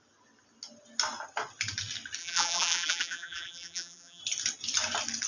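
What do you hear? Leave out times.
Deep-frying semolina sweets sizzling in hot oil in a metal karahi, with a metal slotted spoon scraping and clinking against the pan as the browned pieces are turned and lifted out.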